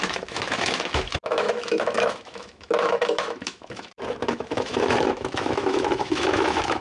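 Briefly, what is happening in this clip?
Food-prep handling in a kitchen: plastic packaging and containers rustling and clattering, with frozen blueberries knocking as they are scooped out of a plastic jar.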